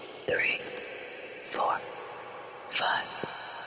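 A person whispering counted numbers, three short words about a second and a quarter apart.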